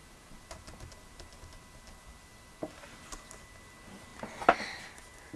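Computer keyboard keys being tapped at an uneven pace, faint, as characters are deleted and typed, with one louder click about four and a half seconds in.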